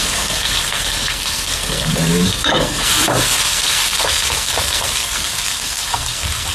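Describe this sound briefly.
Sliced onions and carrots sizzling in hot oil in a nonstick frying pan, stirred with a spatula. Scattered scrapes and knocks of the spatula against the pan sound over the steady sizzle.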